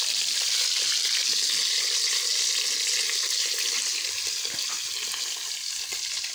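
Food frying in hot cooking oil in a pan: a steady sizzle that eases off a little near the end.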